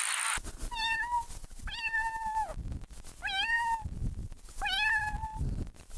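Kitten meowing five times, about a second apart, the second call the longest.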